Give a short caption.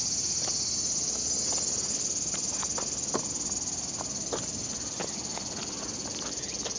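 A steady, high-pitched chorus of insects is the loudest sound.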